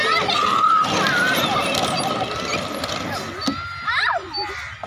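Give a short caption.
Several children shouting, squealing and chattering excitedly while they play on slides.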